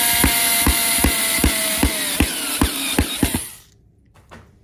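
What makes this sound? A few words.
power drill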